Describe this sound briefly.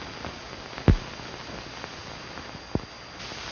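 Surface noise of an old 1953 television recording's soundtrack: steady hiss with scattered clicks and pops.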